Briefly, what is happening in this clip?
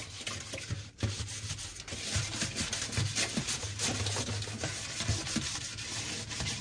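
A dampened ball of crumpled aluminium foil is scrubbed back and forth against a stainless steel sink, making a continuous scratchy rubbing.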